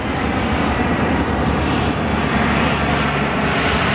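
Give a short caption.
Jet engines of a twin-engine airliner on final approach with gear down, flying low overhead, a steady jet noise with a sweeping whistle as it passes.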